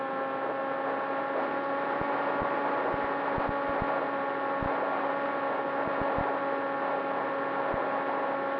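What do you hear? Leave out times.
Popwing FPV flying wing's electric motor and propeller whining at a steady pitch, heard through the onboard camera.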